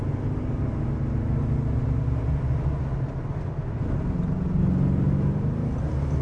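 1979 Corvette's L82 350 V8 with Hooker headers, heard from inside the cabin, pulling under acceleration. Its note climbs, dips briefly at a gear change about three and a half seconds in, then climbs again louder.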